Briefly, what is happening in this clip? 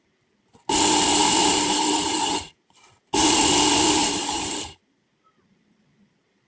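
Work Sharp Ken Onion Edition electric belt sharpener running with a steady whine while the abrasive belt grinds the edge of a folding knife.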